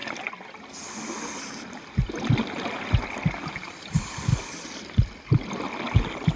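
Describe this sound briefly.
Underwater sound picked up through an action camera's waterproof housing on a scuba dive: a steady wash of water noise.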